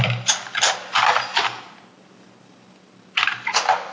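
Typing on a computer keyboard: a quick run of keystrokes over the first two seconds, then a shorter run about three and a half seconds in.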